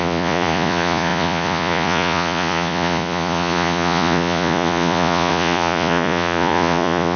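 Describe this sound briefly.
Engines of dune buggies and go-karts running as they drive slowly past, mixed with people talking nearby.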